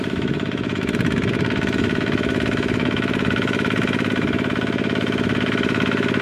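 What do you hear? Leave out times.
Single-cylinder diesel engine of a two-wheel power tiller running with a steady rapid knocking chug as it pulls a trailer loaded with rice sacks.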